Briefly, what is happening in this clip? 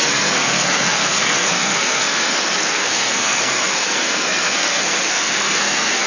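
A steady, loud hiss with faint, indistinct voices murmuring underneath at times.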